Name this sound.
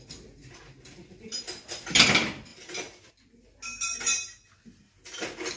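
metal parts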